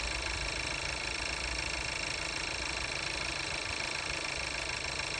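2015 Audi A3's 1395cc (1.4 litre) TFSI turbocharged four-cylinder petrol engine idling steadily, heard close up from the open engine bay.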